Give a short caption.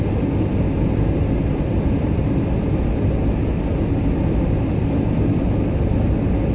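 Steady engine and road noise heard inside a moving car's cabin.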